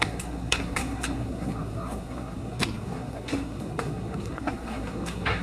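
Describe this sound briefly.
Close-up chewing and biting of food, stir-fried rice noodles and crisp raw leafy greens, with scattered crunches and small clicks. A low steady hum runs underneath.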